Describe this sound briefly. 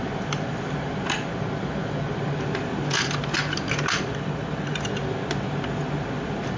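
Sharp plastic clicks from a plastic circular knitting machine being handled as stitches are worked off its pegs with a plastic needle.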